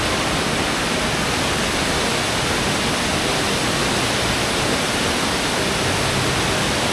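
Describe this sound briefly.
Rushing water of a rocky mountain stream, a steady loud rush with no break.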